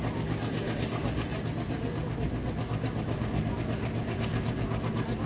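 WDG3A ALCO diesel locomotive's 16-cylinder engine chugging steadily on the move, a rapid pulsing beat over the train's running noise.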